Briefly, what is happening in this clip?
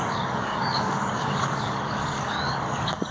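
Small birds chirping in short, scattered calls over a steady background rush.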